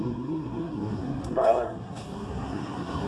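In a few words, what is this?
freight train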